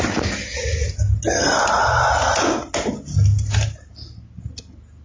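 Clicks and handling noise from battery jumper-cable clamps being checked on a car battery, with a breathy hiss about one and a half seconds in that lasts about a second. No engine running or cranking.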